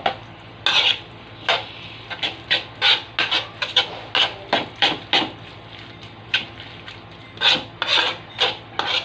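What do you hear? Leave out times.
Metal spoon stirring a wet mix of chopped herbs in sauce in a wooden bowl, a quick, irregular run of scrapes and clicks against the bowl.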